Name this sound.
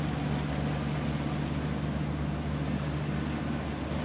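ferry engine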